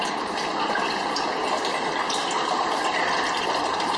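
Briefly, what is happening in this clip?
Water running steadily through a water treatment system's tanks and pipework, an even rushing hiss with a faint steady whine over it.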